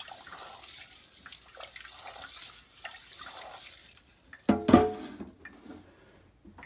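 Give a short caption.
Hand swishing and squeezing rice grains in water in a stainless steel pot: a steady wet rustle with many small splashes and drips as the rice is rinsed of its starch.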